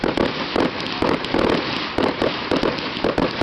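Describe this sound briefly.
Fireworks display firing a dense barrage.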